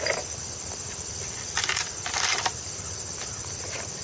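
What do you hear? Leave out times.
A steady high insect trill in the background.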